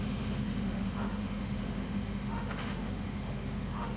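Car engine of a 1962 Chevrolet Impala convertible idling with a steady low hum as the car creeps along at walking pace.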